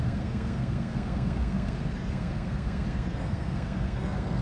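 Steady low rumble of idling car engines, heard from inside a car's cabin on a ferry's enclosed vehicle deck.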